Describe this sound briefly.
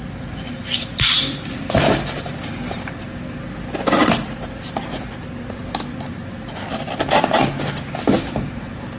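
A small cardboard product box being opened and unpacked by hand, with its inner black foam insert handled.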